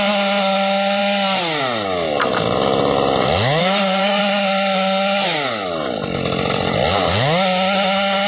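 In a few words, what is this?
chainsaw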